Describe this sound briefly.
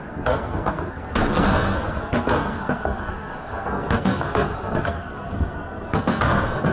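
Salute fireworks shells fired from salvo launchers bursting overhead.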